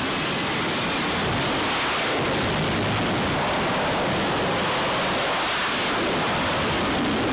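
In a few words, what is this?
jet engine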